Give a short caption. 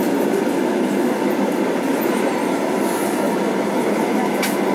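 Passenger train carriage running along the track, heard from inside: a steady rumble of wheels on rails.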